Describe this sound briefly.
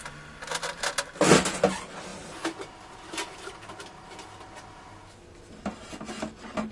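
Handling noise of metal and plastic: a run of clicks, knocks and clatters as the sheet-metal cover of a portable diesel heater is unlatched and lifted off.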